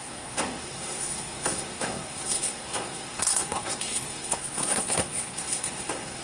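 Small handling sounds of paper crafting: paper rustling and shuffled on a cutting mat, a sharp click about three seconds in, then scissors cutting paper in the last couple of seconds.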